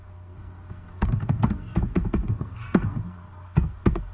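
Typing on a computer keyboard: a quick run of keystrokes begins about a second in and carries on to near the end, as a short terminal command is typed.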